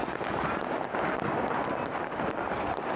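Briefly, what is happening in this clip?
Many fireworks and firecrackers going off at once in a dense, unbroken crackle of pops and bangs.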